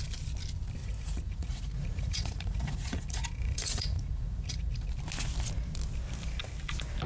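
Comic book's paper cover rustling and crackling as it is handled close to the microphone, with scattered clicks over a low steady rumble of handling noise.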